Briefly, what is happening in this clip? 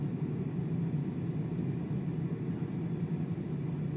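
Cabin noise inside a Boeing 747 on approach to landing with its flaps extended: a steady low drone of jet engines and rushing air.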